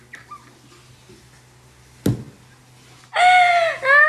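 A short quiet pause broken by one sharp knock, then a young woman's loud, high-pitched wordless vocalising, a squeal or sung sound rather than words, for the last second or so.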